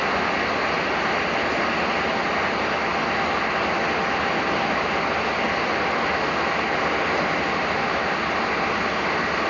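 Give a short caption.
Irish Rail Class 071 diesel locomotive's two-stroke EMD engine running as it moves slowly away, under a steady hiss.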